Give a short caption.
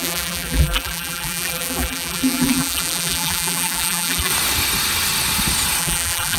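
Hands sorting through clothing.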